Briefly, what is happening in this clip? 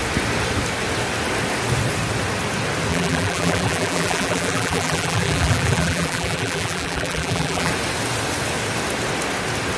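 Heavy rain pouring steadily, with a few low rumbles swelling and fading.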